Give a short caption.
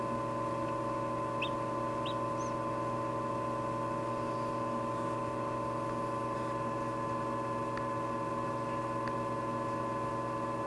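Steady hum of an egg incubator's fan and heater, made of several fixed tones.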